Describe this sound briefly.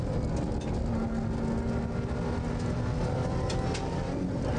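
Interior sound of a Suzuki Grand Vitara cross-country rally car's engine running hard under load on a gravel stage, with a few sharp knocks.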